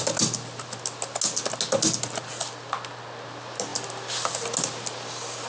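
Computer keyboard typing: quick key clicks in uneven runs, a short pause about halfway, then a few more keystrokes before it goes quiet near the end.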